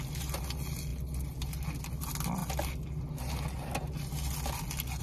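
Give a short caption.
Close-up chewing of a mouthful of raw leafy greens (a kale, chard and spinach mix): irregular crisp crunching and leafy rustling. A steady low hum runs underneath.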